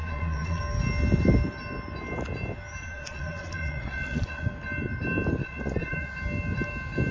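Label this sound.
crossing bell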